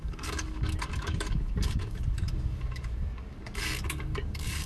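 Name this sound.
ratchet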